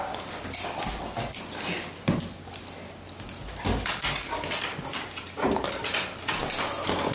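Two dogs play-wrestling: short whimpers and yips, with a few scattered thumps and scuffles.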